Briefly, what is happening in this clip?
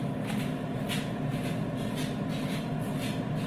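Air fryer running.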